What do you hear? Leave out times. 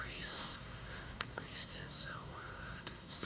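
A woman whispering in short phrases with brief pauses, too breathy for the speech recogniser to write down.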